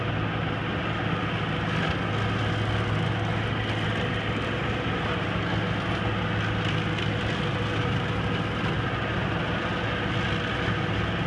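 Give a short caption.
John Deere 3720 compact tractor's diesel engine running steadily under load while its Fieldmaster GMM180 gear mower shreds gorse and scrub, wood splintering through the constant engine drone.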